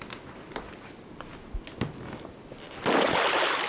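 A few faint clicks, then about three seconds in a sudden loud splash of water that dies away over about a second.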